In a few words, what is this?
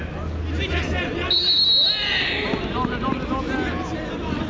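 whistle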